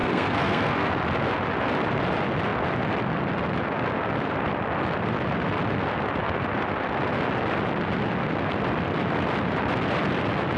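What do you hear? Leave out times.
Loud, steady wind rush on the microphone of a handheld camera on a moving motorcycle, with road and engine noise buried beneath it.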